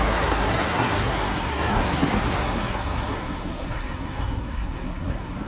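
Small waves of a calm sea lapping and washing over sand and rocks at the water's edge, with wind rumbling on the microphone.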